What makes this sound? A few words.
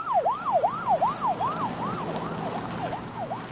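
siren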